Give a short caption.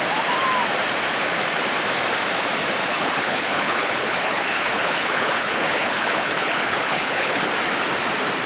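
Overflow water from a reservoir's spillway rushing steadily over rock ledges and churning through a rocky channel as white water.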